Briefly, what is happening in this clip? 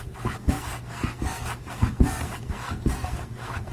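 Foam brush scrubbing and dabbing over a stretched canvas.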